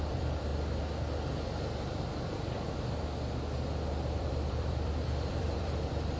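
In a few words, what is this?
drilling rig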